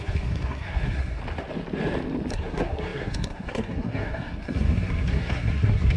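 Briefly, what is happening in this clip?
Mountain bike rolling along a forest dirt trail.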